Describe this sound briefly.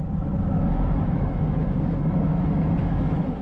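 Fishing boat's motor running steadily with a constant hum as the boat moves to find the fish again.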